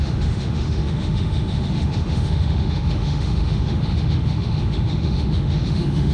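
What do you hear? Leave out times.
Outdoor ambience.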